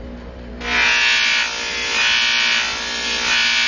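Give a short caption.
Electric belt grinder running while a steel damascus knife blade is ground on the belt, a steady hiss of steel on abrasive.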